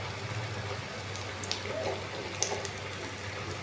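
Beef bondas deep-frying in hot oil in a kadai: a faint, steady sizzle with a few scattered small crackles.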